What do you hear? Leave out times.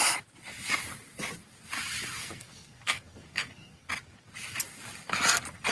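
Someone eating ramen.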